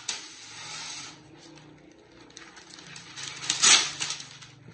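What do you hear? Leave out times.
Parchment baking paper rustling and crinkling as it is unrolled over a metal baking tray and cut with scissors, in a run of irregular scraping bursts.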